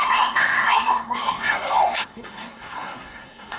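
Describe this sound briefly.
A young child's wordless vocal noises.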